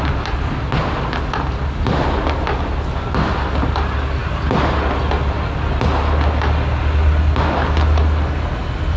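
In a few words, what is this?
fireworks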